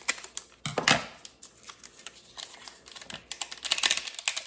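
Scissors snipping open a small packet of baking powder, with crackling of the packet, a run of sharp clicks and a stronger burst about a second in. Near the end the packet rustles and crackles as it is shaken out over a bowl of flour.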